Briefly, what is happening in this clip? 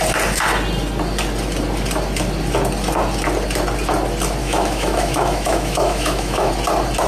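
A spoon stirring chocolate waffle batter in a bowl, clinking and scraping against the bowl's side.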